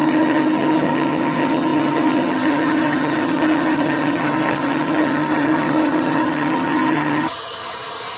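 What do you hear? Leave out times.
Metal lathe spinning a stainless steel workpiece against a carbide cutting insert.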